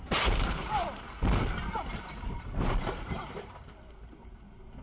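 Car crash heard from inside the dashcam car: a sudden loud impact about a third of a second in, a second about one and a half seconds in, and a third near three seconds, as the car rear-ends the vehicle ahead and buckles its hood. The noise dies away after the third impact.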